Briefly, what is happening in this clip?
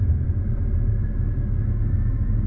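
Regional diesel multiple unit running along the track: a steady low rumble of the train in motion.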